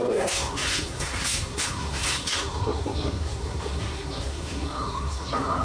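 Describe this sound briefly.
Chickens clucking, in short calls over a steady low rumble.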